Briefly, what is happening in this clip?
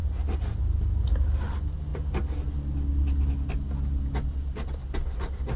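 Paint marker being worked over a small wooden cutout: faint scratching and tapping of the marker tip.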